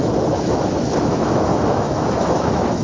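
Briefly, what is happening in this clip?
Vehicle ride along a rough dirt track.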